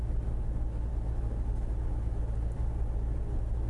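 Steady low drone of a semi truck's diesel engine and road noise, heard from inside the cab while cruising on the highway.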